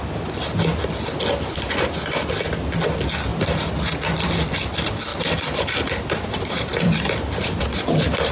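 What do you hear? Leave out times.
Hairdressing scissors snipping close to the microphone: quick, irregular snips, some in fast runs.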